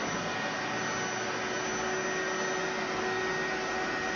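Simmons Beautyrest air mattress's electric pump running steadily, inflating the mattress: an even rush of air with a constant whine, unchanged throughout.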